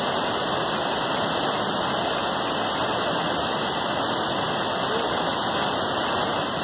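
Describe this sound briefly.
Water released through open dam shutters rushing down a rocky spillway, a steady, unbroken rush of white water.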